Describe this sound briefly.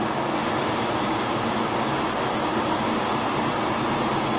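Electric fan running, a steady even whir with no breaks.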